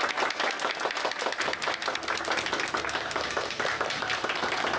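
A group of people applauding, many hands clapping at once.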